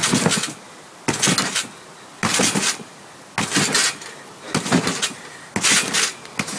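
Short skis landing on a garden trampoline mat in a steady rhythm of bounces, about one a second, six landings in all. Each landing is a sharp hit followed by a brief clatter.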